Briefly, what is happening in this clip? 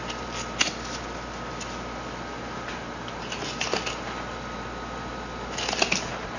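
Meat being cut by hand: clusters of sharp snipping clicks in four short bursts, over the steady hum of a ventilation fan.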